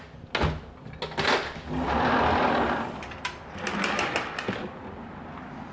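Sliding patio door being opened: a run of clicks and knocks with a rolling rush as it slides. About four and a half seconds in, a steady hum of freeway traffic comes in through the open doorway.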